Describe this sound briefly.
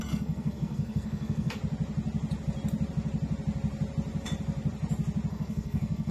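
A steady, low, rapidly pulsing motor drone, with occasional light clinks of spoons on plates and bowls.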